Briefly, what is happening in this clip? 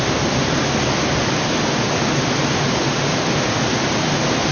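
Steady, even rushing of water with no other distinct sounds.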